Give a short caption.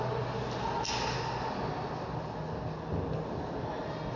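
Steady hum of a large indoor ice rink with faint distant voices.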